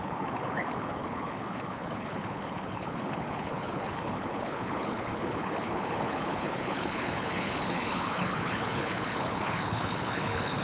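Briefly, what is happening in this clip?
Airbus A330-200 jetliner with GE CF6 engines landing and rolling out along the runway.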